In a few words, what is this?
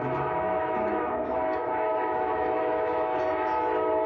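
train horn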